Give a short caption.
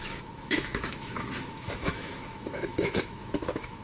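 A pointed hand tool poking the die-cut bits out of the punched holes in chipboard covers: scattered irregular clicks and short scrapes of metal on cardboard, with the boards rustling as they are handled.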